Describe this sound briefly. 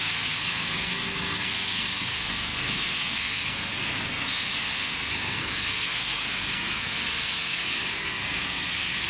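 Hard-plastic washing line machinery running steadily: a loud, even drone of electric motors with a low hum under a strong hiss.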